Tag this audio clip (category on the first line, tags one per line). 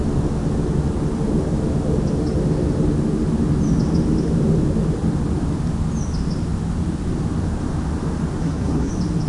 Soundscapes > Nature
alice-holt-forest
data-to-sound
Dendrophone
natural-soundscape
phenological-recording
raspberry-pi
sound-installation
weather-data